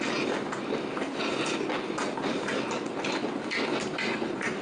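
Close-miked crunching and crackling of crispy fried chicken being chewed and pulled apart by hand: a run of faint, irregular crisp clicks, with a couple of sharper cracks near the end.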